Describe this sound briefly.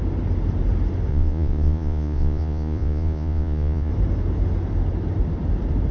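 Car driving at steady road speed, heard from inside the cabin: a low, even rumble of tyres and engine, swelling slightly a couple of times.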